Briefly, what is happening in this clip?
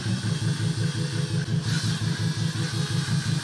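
Plastic 3D-printed model engine turned by a cordless drill.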